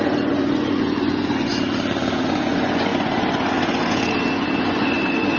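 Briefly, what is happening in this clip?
Double-stack intermodal container train rolling past: a steady rumble of steel wheels on rail.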